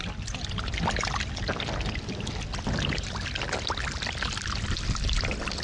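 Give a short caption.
Shallow muddy water splashing and trickling as hands work through mud.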